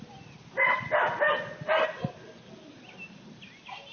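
A dog barking four short barks in quick succession, eager for its flying disc to be thrown.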